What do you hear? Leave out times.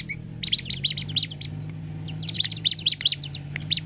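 Bar-winged prinia (ciblek) singing.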